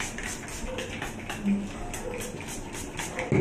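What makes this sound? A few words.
cat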